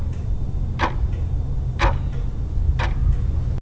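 Countdown-timer clock ticking, one tick a second, over a low steady hum; it cuts off suddenly near the end.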